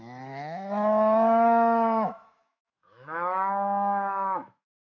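A cow mooing twice: a long moo that rises in pitch and then holds, and a second, shorter moo about three seconds in.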